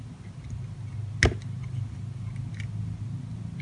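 Electrolytic capacitor leads being pushed into a solderless breadboard's contacts: one sharp click about one and a half seconds in, then a few faint clicks, over a low steady hum.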